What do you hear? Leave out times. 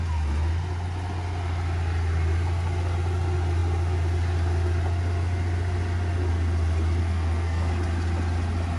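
Diesel engine of heavy earthmoving machinery running steadily, a deep low drone that dips briefly a couple of times.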